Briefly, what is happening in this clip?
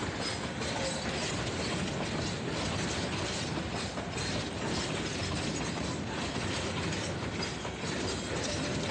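Long freight train of BTO oil tank wagons rolling past, a steady rumble of wagons with many wheel clicks over the rail joints.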